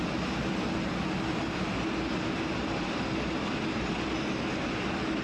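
Rubber hose production line machinery running steadily: an even whir with a low, constant hum underneath.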